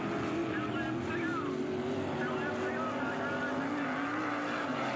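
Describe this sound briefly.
Several modified race cars running laps on a dirt oval. Their engines overlap and rise and fall in pitch continuously as the cars accelerate and pass.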